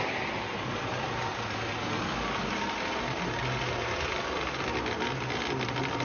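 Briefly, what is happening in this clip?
Lionel No. 671 O-gauge turbine locomotive running along three-rail track with passenger cars in tow: a steady whir of its electric motor and gearing with the rolling of metal wheels on the rails.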